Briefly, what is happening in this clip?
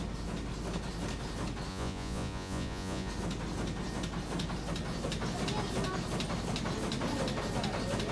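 Steamship's reciprocating steam engine running, its moving parts clattering in an even rhythm over a steady low hum.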